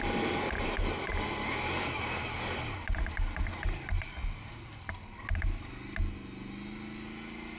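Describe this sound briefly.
Quad bike engine running under throttle as it is ridden, its pitch rising and falling, heard through wind buffeting on a helmet-mounted camera microphone. Frequent sharp knocks and clicks come through the whole time.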